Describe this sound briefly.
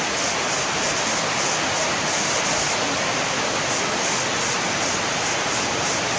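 Steady rushing of river water pouring over a weir, a constant even hiss.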